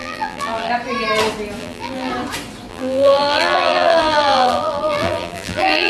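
Young children's high-pitched voices calling out, the loudest a drawn-out call from about three to four and a half seconds in.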